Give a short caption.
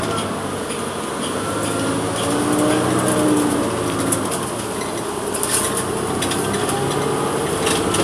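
A New Flyer XN40 bus's Cummins Westport ISL-G natural-gas inline-six heard from the rear of the passenger cabin, revving up and easing off in three surges as the bus drives.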